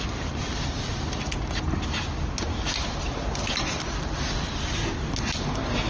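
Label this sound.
wiring handling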